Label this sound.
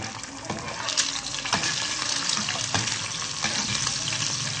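frying egg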